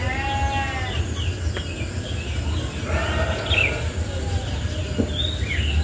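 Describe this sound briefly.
Outdoor forest ambience: a steady high insect drone and a low rumble.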